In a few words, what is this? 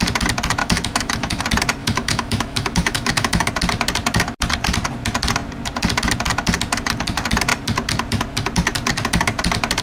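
plastic bag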